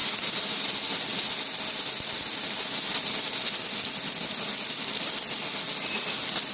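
Submerged arc welding in progress: a steady hiss from the arc burning under granular flux, with a few sharp crackles.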